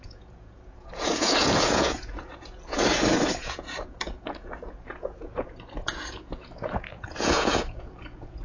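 Close-miked slurping of ramen noodles from spicy tteokbokki: three long slurps, the loudest about one and a half seconds in, with small wet clicks and chewing between them.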